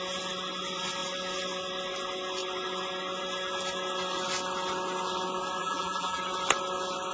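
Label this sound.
hum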